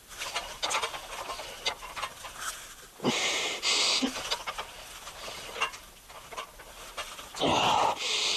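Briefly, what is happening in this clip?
A man breathing hard under exertion during a lifting set to failure.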